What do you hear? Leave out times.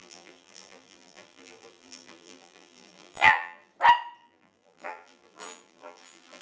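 Corgi puppy barking.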